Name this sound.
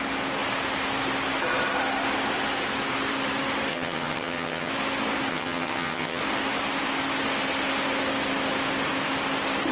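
background noise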